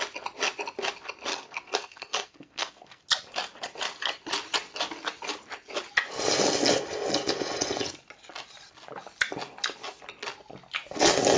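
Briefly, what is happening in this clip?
Close-miked wet chewing of a full mouthful of curry ramen, with quick, continuous mouth clicks.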